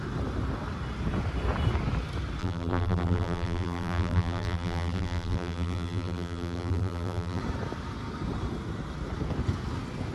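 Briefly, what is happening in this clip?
Road traffic noise while driving through city streets: a steady rumble of engines and tyres with scattered brief knocks.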